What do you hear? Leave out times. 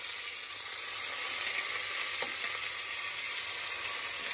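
Washed rice frying in hot oil with cumin and whole spices, sizzling as it is stirred.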